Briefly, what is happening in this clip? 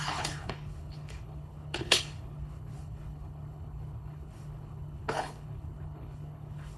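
Makruk (Thai chess) pieces being moved and set down on the board: a few short clacks.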